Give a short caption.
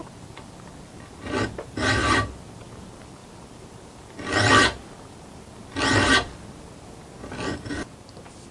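Hand file rasping across the teeth of a crosscut hand saw held in a saw vise, sharpening it. About seven short strokes, loosely in pairs, at two strokes per tooth.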